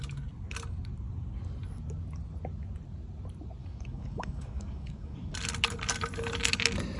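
Light metallic clinks and taps against a stainless steel bowl holding noodles and ice cubes, scattered at first, then a quick cluster of clinks about five and a half seconds in, over a steady low background rumble.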